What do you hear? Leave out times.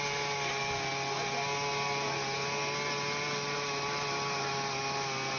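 A small engine running at a steady speed.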